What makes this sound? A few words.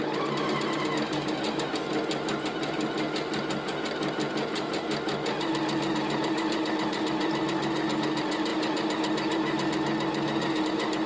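sewing machine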